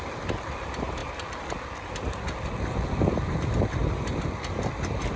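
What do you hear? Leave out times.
Wind buffeting the microphone of a moving bicycle in uneven gusts, over the low rumble of tyres rolling on a cracked asphalt path.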